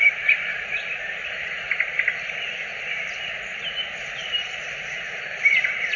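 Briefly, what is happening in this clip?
Nightingale singing: phrases of fast repeated notes alternate with single whistles and chirps, over a steady background hiss.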